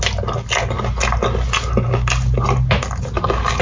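A man chewing a big mouthful of fried pie and Cornetto ice cream cone with his mouth closed: faint, irregular crunching and mouth sounds.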